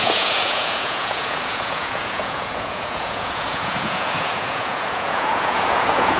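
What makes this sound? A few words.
wind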